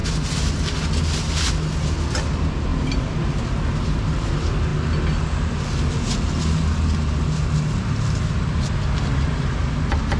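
Steady rumble of street traffic. Near the end a cleaver starts chopping a cucumber on a wooden chopping board in quick, even strokes.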